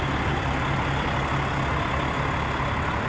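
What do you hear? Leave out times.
DAF XF105 truck's 12.9-litre PACCAR MX straight-six diesel idling steadily, with a deep, even rumble.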